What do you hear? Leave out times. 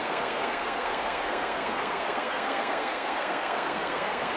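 A shallow river running steadily over stones and a small rapid: an even rush of water, with a few faint clicks.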